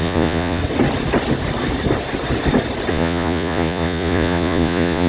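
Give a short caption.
Passenger train running, heard from an open-air car right behind its steam locomotive: a steady rumble with irregular clicks of the wheels over the track.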